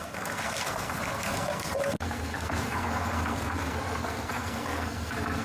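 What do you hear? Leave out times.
Irregular crunching and clattering.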